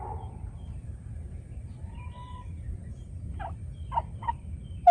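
Turkeys calling: a few soft calls about three seconds in, then three loud, sharp calls in quick succession near the end.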